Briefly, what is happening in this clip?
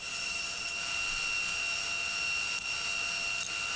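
Four-sided planer (S4S moulder) running with a steady whine as a board is fed through to be surfaced on all four sides.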